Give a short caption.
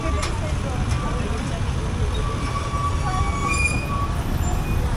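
Roadside street traffic: a steady rumble of motorcycle and car engines.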